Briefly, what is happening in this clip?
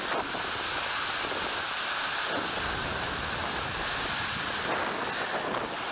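Loud, steady rush of water and air inside an enclosed WhiteWater West Giant AquaTube water slide as a rider slides down, with several low surges along the way.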